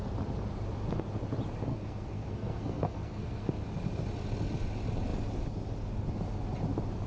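Steady low rumble of wind buffeting the microphone, with scattered soft thuds of a horse's hooves cantering on sand.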